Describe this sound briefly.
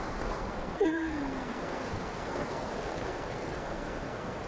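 Fast river current rushing steadily around a wading angler, heard with the microphone just above the water surface.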